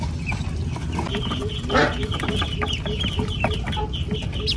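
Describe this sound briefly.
A brood of Pekin ducklings peeping in a fast, high, unbroken chatter as they feed.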